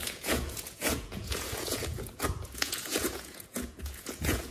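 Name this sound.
slime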